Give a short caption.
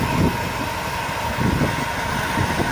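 Portable sawmill's gas engine running steadily under load as its saw is pushed through a large walnut log, cutting the first slab off the log.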